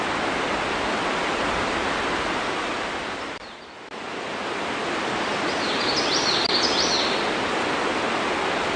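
Steady outdoor rushing hiss that dips briefly about three and a half seconds in. A bird chirps a quick run of high rising notes about five and a half to six and a half seconds in.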